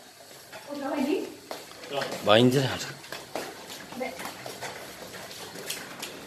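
Brief voices, then light, irregular clicking and rattling from a hand trolley loaded with a tall wooden vase being wheeled over a tiled floor.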